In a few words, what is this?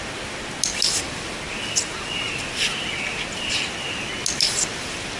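clicker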